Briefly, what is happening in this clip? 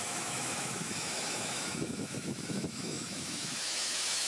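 Steam locomotives hissing steadily and loudly as steam vents around their cylinders and wheels.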